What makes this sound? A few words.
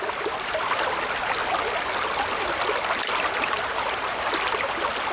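stream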